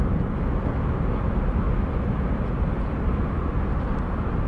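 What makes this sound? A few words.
rumble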